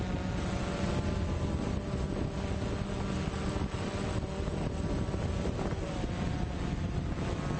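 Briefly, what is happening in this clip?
DJI Phantom FC40 quadcopter's electric motors and propellers whining in flight, the pitch drifting up and down as the drone speeds up and slows. A thin, steady high tone runs above it.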